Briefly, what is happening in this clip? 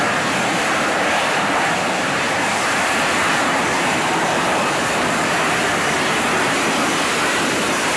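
F-35B jet hovering on its engine and lift fan.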